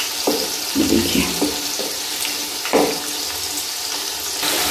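Banana flower pakoras sizzling as they shallow-fry in hot oil in a kadai, while a wooden spatula turns them, with one sharp knock about three seconds in. The sizzle grows louder near the end.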